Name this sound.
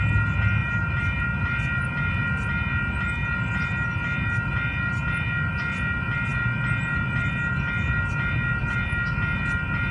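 crossing bell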